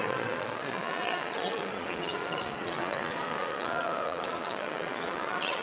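Arena sound of a basketball game: a ball being dribbled on a hardwood court, a few short high squeaks typical of sneakers on the floor, and a crowd murmur with indistinct voices.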